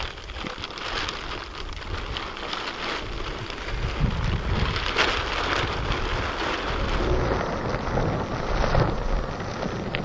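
Thin plastic balloon film rustling and crackling as it is unrolled and handled, with wind rumbling on the microphone.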